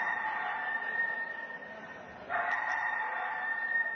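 A rooster crowing twice. Each crow is about two seconds long on a steady high pitch, and the two come back to back at even spacing.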